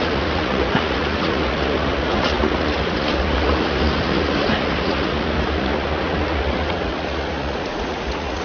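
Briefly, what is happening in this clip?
Fast, shallow river running over gravel: a steady rush of water, with a low rumble of wind on the microphone.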